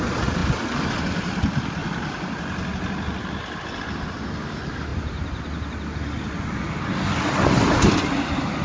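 Outdoor street ambience: a steady rush of wind on the microphone with traffic noise, a vehicle passing that swells and fades about eight seconds in, and a few low thumps near the end.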